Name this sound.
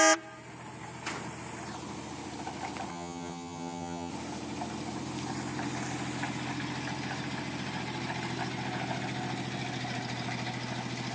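fire truck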